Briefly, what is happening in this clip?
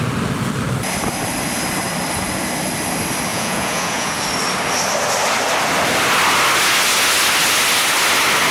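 Jet fighter engines running at high power on a carrier flight deck, a dense blast of noise with a steady high-pitched whine.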